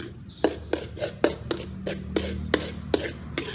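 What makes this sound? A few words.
spatula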